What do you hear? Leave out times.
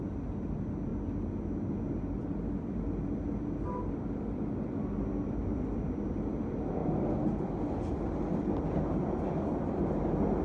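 Cleveland RTA Green Line light rail train running along the track, heard from on board.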